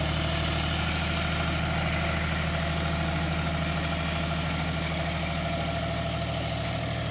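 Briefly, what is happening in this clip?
Tractor's diesel engine running steadily under load while the tractor works through deep mud in a flooded paddy field, with a fast, even engine pulse.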